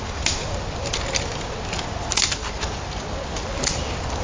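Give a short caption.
Small kindling fire of twigs crackling, with sharp, irregular snaps and pops.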